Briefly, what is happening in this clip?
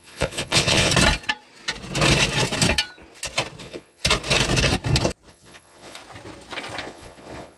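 Rocks knocking and scraping as stones are shifted by hand and loose rocky rubble is dug with a long-handled digging tool, in irregular clusters of clunks and gritty scrapes.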